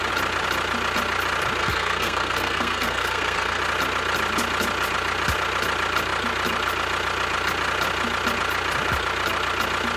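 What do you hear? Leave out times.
Tractor engine running steadily.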